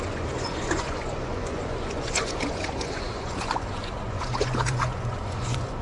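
Steady rush of the river with a low rumble under it, and a few scattered small clicks and ticks as the spinning rod and line are handled.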